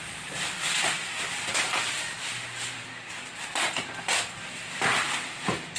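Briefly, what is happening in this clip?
Bubble wrap and plastic stretch film rustling and crackling as they are pulled and cut open with scissors, with a series of sharp crackles.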